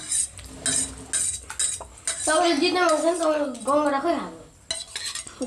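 A metal spoon clinking and scraping on a steel plate as the last noodles are scooped up, in quick irregular clicks. A voice calls out in drawn-out tones about midway.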